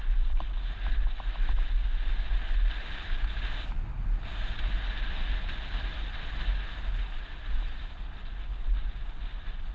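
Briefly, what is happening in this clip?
Mountain bike rolling fast down a gravel trail: wind buffeting the action camera's microphone.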